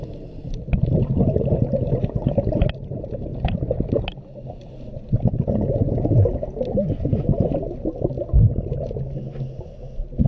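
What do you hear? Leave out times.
A scuba diver breathing through a regulator underwater.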